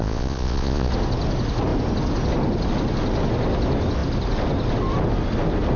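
Cessna 172's piston engine running at low taxi power as the plane rolls over a grass airstrip, with wind rumbling on the outside-mounted microphone.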